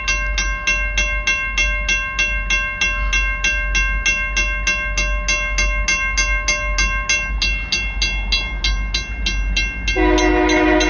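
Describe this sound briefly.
A WCH mechanical crossing bell ringing in rapid, even strikes. Over it.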